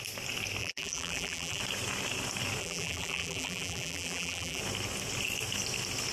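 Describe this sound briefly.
Potato fingers frying in hot oil in a pan.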